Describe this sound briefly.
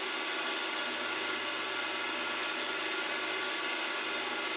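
Milling machine running steadily, its cutter machining a small mixture screw held in a six-jaw chuck.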